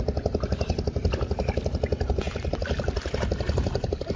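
A small engine running steadily with a fast, even chug of about a dozen beats a second.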